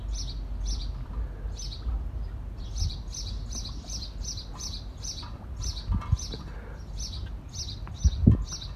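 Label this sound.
bird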